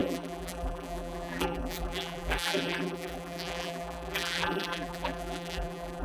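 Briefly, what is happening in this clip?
A metal ladle knocking and scraping against the sides of a large metal pot as it turns over a pot of biryani rice.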